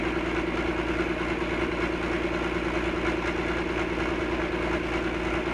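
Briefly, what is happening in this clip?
Diesel engine of timber-loading machinery running at a steady speed, with a constant droning tone and no revving.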